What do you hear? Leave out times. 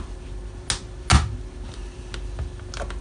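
Metal track spikes pressing and scraping on a plastic pocket calculator: sharp, irregular clicks and taps of the spikes on its plastic case and keys.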